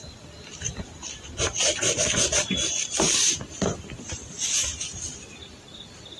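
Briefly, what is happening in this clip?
Coloured pencil shading on paper: faint, scratchy strokes in short runs.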